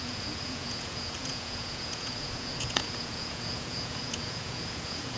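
Crickets trilling steadily in a high-pitched, unbroken chorus, with a single faint click about three seconds in.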